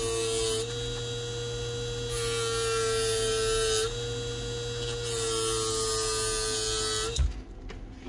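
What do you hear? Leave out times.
Electric drill running with an abrasive bit, smoothing down plastic on a drill's fan and rotor assembly.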